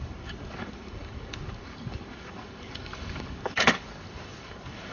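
One sharp clatter of dishes on a table about four seconds in, over faint steady background noise with a few light clicks.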